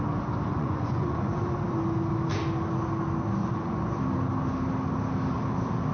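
Automatic tunnel car wash running: a steady rumble and rush of spinning cloth brushes and water spray, with machine hums that shift pitch a few times. A single sharp click about two seconds in.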